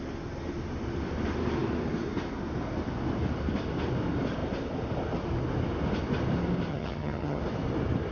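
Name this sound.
passenger train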